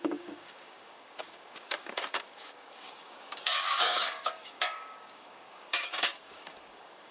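Steel chainsaw guide bars and chain clinking and clanking as they are picked up and handled: a string of sharp metallic knocks, with a longer rattle about three and a half seconds in.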